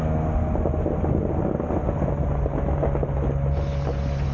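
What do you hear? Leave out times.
Daihatsu Hijet kei truck's supercharged 660cc engine running steadily under way.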